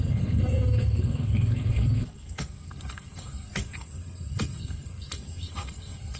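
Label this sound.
knocks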